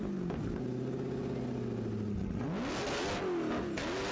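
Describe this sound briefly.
Koenigsegg CCX's twin-supercharged V8 being revved hard in a series of quick blips, about a dozen in all, the pitch rising and dropping back each time. It is very loud.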